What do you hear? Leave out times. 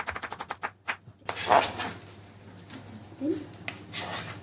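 Knife slicing an onion on a plastic cutting board.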